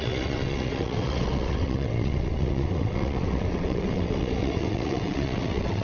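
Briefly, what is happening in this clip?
GWR HST (Mk3 coaches with Class 43 diesel power cars) passing at close range: the coaches' loud wheel and body rumble.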